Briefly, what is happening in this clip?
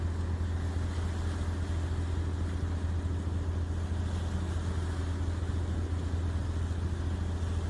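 Steady low drone of a boat's engine running at constant speed on the water.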